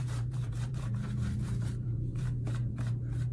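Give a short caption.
Boar-bristle shaving brush (Semogue 2000) scrubbing lather onto a stubbled face in quick, repeated scratchy strokes, over a steady low hum.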